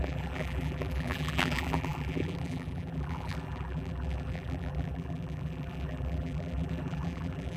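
Steady low hum and hiss of an indoor ice rink's background noise, with a single sharp knock about one and a half seconds in.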